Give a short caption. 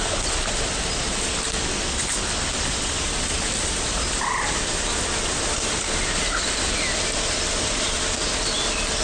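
Frogs croaking.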